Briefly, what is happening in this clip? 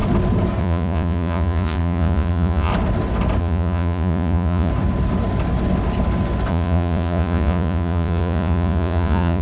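Steady rumble and rail noise heard from inside an Amtrak passenger car at speed, as a freight train of hopper cars passes close alongside.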